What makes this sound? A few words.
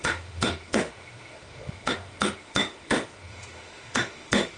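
hammer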